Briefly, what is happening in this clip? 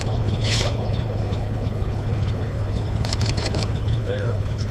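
Microlight paramotor engine running steadily with a low hum, with a few brief hissy bursts and quick clusters of clicks over it.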